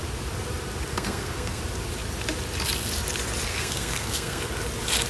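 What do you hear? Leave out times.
Honeybees buzzing steadily as a hive is opened, with a few faint knocks as the wooden cover is pried loose with a hive tool.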